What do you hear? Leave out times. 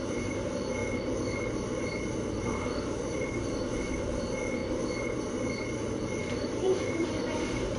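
Steady low rumbling room noise, with a faint high pip repeating at a regular beat throughout.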